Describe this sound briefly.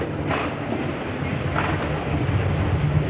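Wind buffeting the microphone over open water, with a steady low rumble and the wash of water.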